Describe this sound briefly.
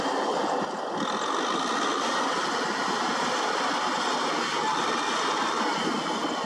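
Kubota M6040 SU tractor's diesel engine running under load as the tractor ploughs through deep mud.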